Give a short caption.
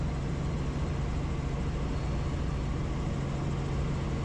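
Helicopter in flight: a steady, loud drone of engine and rotor with a strong low hum underneath.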